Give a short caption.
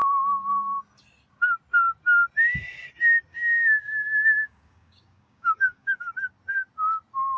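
A man whistling a slow tune.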